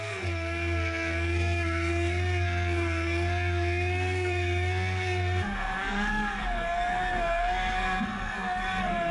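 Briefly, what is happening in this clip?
Formula One car's engine held at high revs while its rear tyres spin against a pull. The pitch wavers up and down, with abrupt jumps where the shots change.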